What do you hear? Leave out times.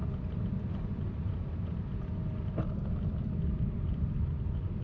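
Outdoor street ambience dominated by a steady low rumble.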